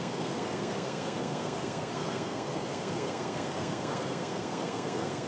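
The Rhine Falls, a large river waterfall, rushing steadily as water pours over the rocks: an even, unbroken wash of sound.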